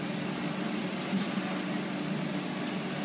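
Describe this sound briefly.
Steady mechanical hum, like a running fan or motor.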